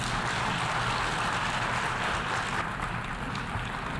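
Audience applauding: many hands clapping in a steady patter that eases slightly near the end.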